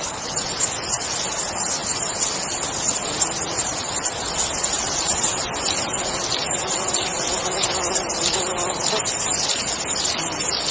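Chorus of stridulating insects: a steady, high-pitched chirring made of many rapid pulses.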